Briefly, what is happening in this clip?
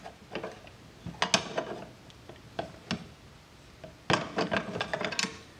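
Wrenches working AN fittings and caps on a metal fuel cell fill plate: metal clicks and clinks, with several quick runs of rapid clicks.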